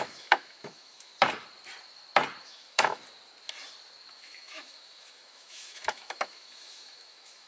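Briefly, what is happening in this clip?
Irregular sharp wooden knocks and taps, some single and some in quick clusters, over a steady high-pitched drone typical of insects.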